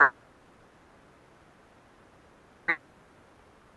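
Two brief, clipped voice fragments about three seconds apart over near silence, chopped-off bits of speech through a video-call connection.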